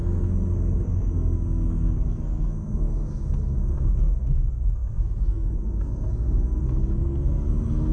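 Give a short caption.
Volkswagen Golf VII 1.6 TDI four-cylinder turbodiesel driving on the road: a steady low rumble of engine and road noise. The engine note rises and falls several times as the car speeds up and eases off.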